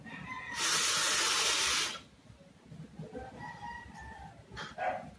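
A drag on a bottom-airflow Il Capo rebuildable dripping atomizer with a very low-resistance coil, fired by a single-battery mechanical tube mod. It is heard as a loud, steady hiss of air and vapour about a second and a half long, starting about half a second in.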